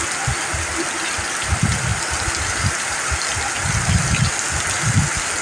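Steady rain falling on bare ground, an even hiss, with irregular low thumps every second or so.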